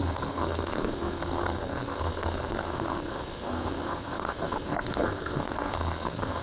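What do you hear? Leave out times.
Small waves sloshing and gurgling against a camera sealed in a waterproof case at the sea surface, heard muffled through the case.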